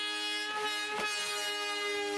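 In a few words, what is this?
train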